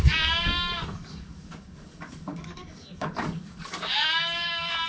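A goat bleating twice: a short call about half a second in, then a longer one of more than a second near the end. A few dull knocks come just before the first call.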